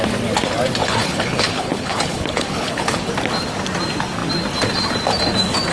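Outdoor murmur of people's voices, with many sharp, irregularly spaced clicks and knocks throughout and a faint thin high tone in the second half.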